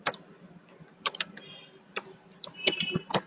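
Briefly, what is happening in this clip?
Computer keyboard typing.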